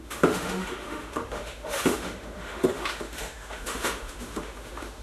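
Plastic zip-top freezer bags and chicken packaging rustling and crinkling as raw chicken breasts are handled into them, in irregular crackles with a few sharper ones.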